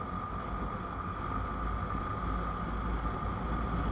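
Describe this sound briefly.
Yamaha R15 V4's single-cylinder engine running under way as the motorcycle pulls away and picks up speed.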